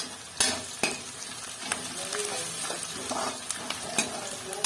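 Sliced onions sizzling as they fry in oil in a kadai, turning light brown, while a spatula stirs and scrapes through them. The spatula knocks sharply against the pan about half a dozen times.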